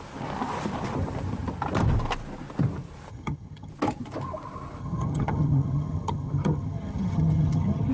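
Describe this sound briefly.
Car door noises heard from inside the cabin.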